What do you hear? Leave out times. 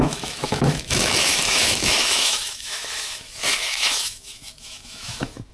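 Clear plastic shrink-wrap crinkling and tearing as it is peeled off a cardboard product box, on and off, with the box being handled and shifted.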